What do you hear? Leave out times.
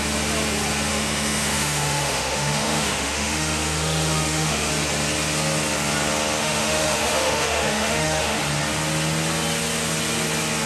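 An engine running steadily.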